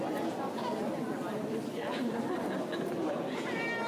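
Indistinct chatter of many people talking at once, a steady murmur of overlapping voices with no words standing out. Near the end a brief high-pitched sound rises above it.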